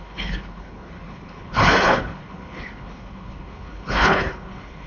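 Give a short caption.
A woman breathing hard through push-ups.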